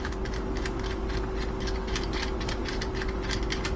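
Small irregular clicks and ticks of a Miniware ES15S electric screwdriver's metal barrel being twisted and unscrewed by hand, with a short high-pitched scrape near the end. A steady faint hum runs underneath.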